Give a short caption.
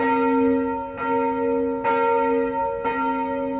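Steel church bells, cast by Böhler in Kapfenberg in 1922, starting to ring.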